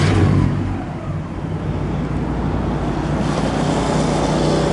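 1960 Cadillac Series 62's 390 V8 heard at the exhaust: a quick rev right at the start that falls back within a second to a steady idle, with the low, boat-like sound of its idle.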